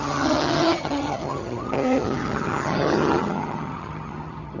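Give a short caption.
Race car engines revving hard, the pitch rising and falling through gear changes.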